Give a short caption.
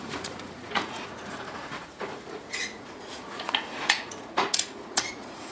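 Hand hammer striking hot iron on a steel anvil, sharp ringing blows.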